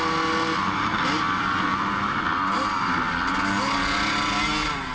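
A pack of motocross dirt bikes revving and accelerating away from the start, several engine notes rising and falling over one another. The sound eases a little near the end.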